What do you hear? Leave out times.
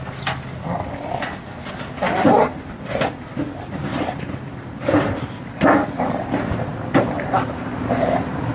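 A pan knocked and scraped about on dirt ground by an American bulldog nosing and pushing it: sharp, irregular clunks, about eight in all.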